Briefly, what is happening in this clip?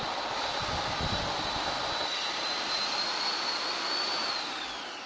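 Table saw running with a steady high whine while it slices the back off a wooden strip of cut plugs, freeing them.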